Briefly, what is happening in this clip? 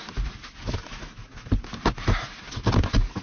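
Irregular sharp clicks and knocks of hard plastic: a plastic trim pry tool levering at a car's lower dashboard trim panel while the panel is handled and pulled loose.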